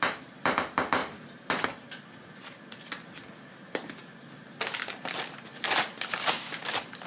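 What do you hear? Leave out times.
Crinkling and rustling, as of something being handled.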